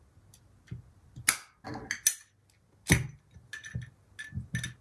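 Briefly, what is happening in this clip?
Windproof Zippo-style lighters handled in flip tricks: a series of sharp, separate metallic clicks and clinks as the hinged lids snap open and shut and the lighter cases knock on the table.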